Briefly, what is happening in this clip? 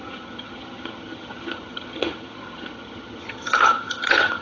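Pieces of baked clay pot being bitten and crunched between the teeth.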